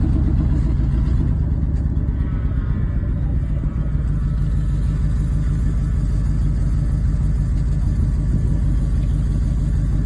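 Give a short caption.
An engine running steadily with an even, fast low pulse, while water gushes and splashes onto the ground.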